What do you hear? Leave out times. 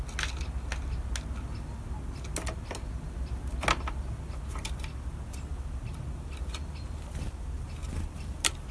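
Irregular sharp taps and clicks of a great tit landing and hopping on a plywood board and plastic bottle.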